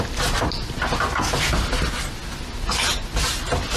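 Inside of a removed BMW E46 valve cover being wiped clean by hand: faint, irregular rubbing and scratchy strokes with small clicks as the cover is cleaned of dirt and thick oil.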